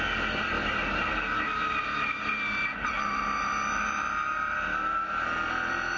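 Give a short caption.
Race car engine heard from inside the cockpit at racing speed, its pitch rising and falling over and over as the driver goes on and off the throttle around the track.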